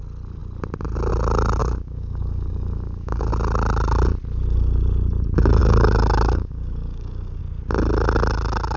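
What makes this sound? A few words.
cat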